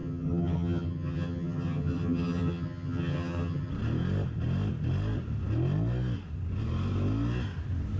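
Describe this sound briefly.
Can-Am Renegade XMR 1000R ATV's V-twin engine revving up and down over and over.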